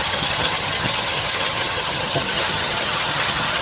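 Steady sizzling hiss from a pan of vegetables and sauce frying on the stove as boiled spaghetti is added, with a few faint clicks.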